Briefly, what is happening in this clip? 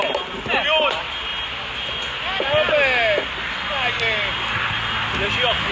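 Men's voices shouting and calling across a floodlit football pitch.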